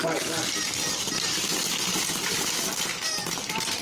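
Rapid clicking and rattling of plastic B-Daman marbles being fired and clattering across a hard plastic battle board, knocking small plastic targets about, with voices chattering behind.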